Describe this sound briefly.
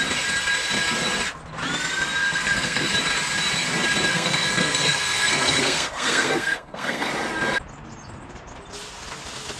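Cordless Stihl leaf blower run in bursts on the trigger: a high motor whine over rushing air that rises in pitch at each start, with short breaks.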